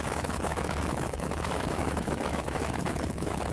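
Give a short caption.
Motorcycle engine running steadily under way, a constant low hum, with heavy wind buffeting the microphone.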